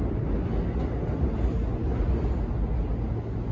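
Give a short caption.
New York City Subway A train pulling out of an underground station and running close past the platform: a loud, steady rumble of steel wheels on the rails.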